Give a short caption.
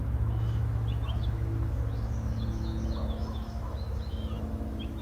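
Distant Lockheed Martin C-130J Super Hercules's four turboprops droning steadily, slowly fading as the aircraft climbs away.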